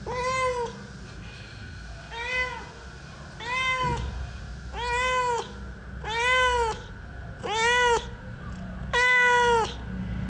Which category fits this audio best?
Soundscapes > Nature